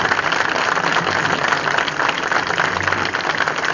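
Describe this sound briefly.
An audience clapping in sustained, steady applause.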